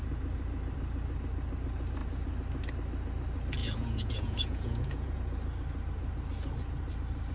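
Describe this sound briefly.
Toyota Fortuner's engine idling, heard from inside the cabin as a steady low rumble.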